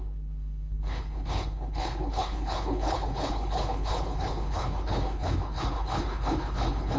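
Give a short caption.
Thin-kerf Japanese hand saw cutting down the sides of finger (box) joints in a board held in a vise: quick, even back-and-forth strokes, with several brief pauses between cuts.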